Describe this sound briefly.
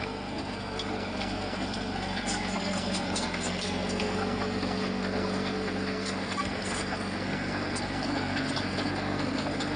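Diesel engine of heavy construction machinery running steadily.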